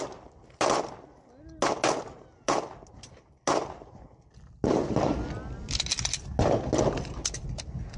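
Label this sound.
pistol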